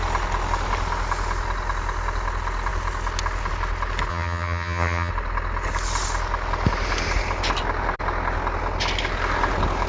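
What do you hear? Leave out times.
Snow plough truck's engine running with a steady low rumble.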